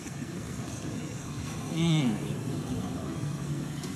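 Street traffic noise in the background, steady throughout, with a brief voice sound about two seconds in.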